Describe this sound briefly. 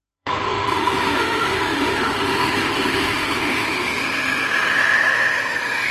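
Manual push reel lawn mower cutting grass, its spinning cylinder blades giving a continuous whirr that drifts up and down in pitch.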